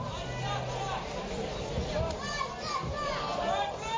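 Boxing-arena crowd: many voices talking and shouting at once, with no single voice standing out.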